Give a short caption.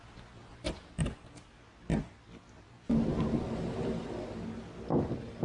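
Light clicks and taps from gloved hands handling a wooden spirit level.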